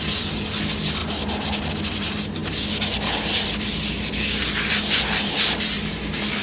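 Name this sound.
cloth wiping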